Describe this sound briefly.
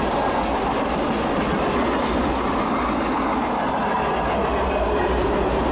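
Norfolk Southern freight train's cars rolling past, a steady, loud rumble of steel wheels running on the rails.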